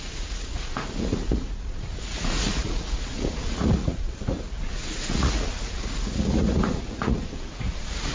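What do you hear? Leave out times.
Dry massage handling sounds: a forearm pressing and shifting on a clothed hip, with fabric rustling and several soft, dull thuds.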